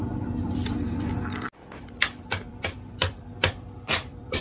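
A steady low hum cuts off sharply just under two seconds in. It gives way to a blacksmith's hammer striking hot steel on the anvil in an even rhythm of about two to three blows a second, forge-welding the steel and carbon-steel layers of a Japanese kitchen-knife blade.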